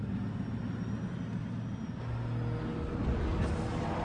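Semi-truck and car engines running at highway speed with road noise, and a short hiss about three and a half seconds in.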